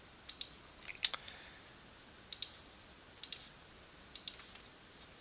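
Computer mouse button clicked about five times, roughly a second apart, each mostly a quick double tick of press and release. The one about a second in is the loudest.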